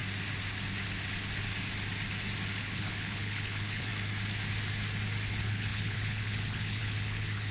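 Steady drone inside a Toyota's cabin while driving through heavy rain: a low engine and road hum under a broad hiss of rain and wet tyres on the road.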